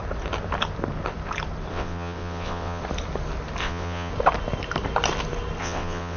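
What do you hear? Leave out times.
Close-miked eating: a person chewing and biting into crisp fried fish and rice.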